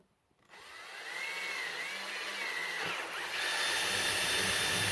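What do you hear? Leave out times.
Cordless drill boring into a plastic pipe cap, widening the holes for the plucker's rubber fingers.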